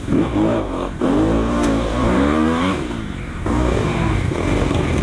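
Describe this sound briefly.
Dirt bike engine ridden hard on a muddy trail, revving up and down so that its pitch rises and falls again and again.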